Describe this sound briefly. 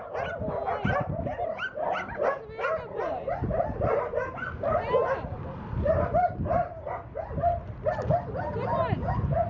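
Small puppy on a leash yelping and whimpering in a continuous string of short, high cries.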